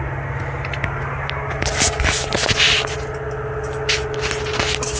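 Rustling and scraping handling noise as the camera is carried and moved around, with scattered clicks and a louder scuffle about two to three seconds in. A faint steady tone runs through the second half.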